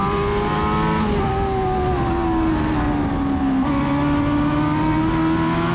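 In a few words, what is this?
race car engine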